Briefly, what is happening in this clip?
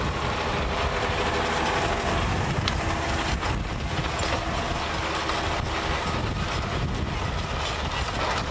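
John Deere 6150R tractor's six-cylinder diesel engine running steadily under load as it pulls a mounted reversible plough through the soil.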